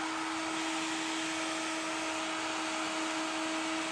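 Philips SalonDry Compact hair dryer running steadily, blowing hot air: a constant rush of air over an even motor hum.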